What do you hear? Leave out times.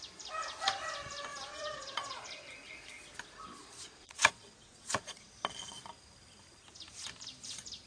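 A knife knocking sharply on a wooden chopping block as lemongrass stalks are sliced.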